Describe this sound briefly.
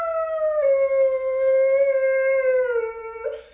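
Golden retriever howling with a toy bone held in its mouth. It gives three short howls.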